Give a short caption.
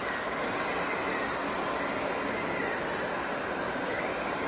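Steady mechanical whirring with wavering high whines from a radio-controlled model tipping trailer's drive as it slowly raises its load, over a constant hall hum.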